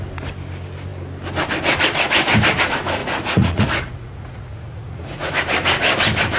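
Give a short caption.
A cloth rag scrubbed back and forth over a painted canvas, working the paint into the surface in long spells of fast strokes broken by a couple of short pauses, with occasional dull knocks.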